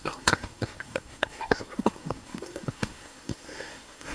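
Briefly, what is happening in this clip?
Dry grass and twigs rustling and crackling close to the microphone: a quick string of short sharp clicks and snaps throughout.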